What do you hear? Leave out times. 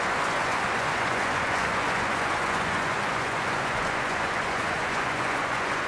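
A large concert audience applauding.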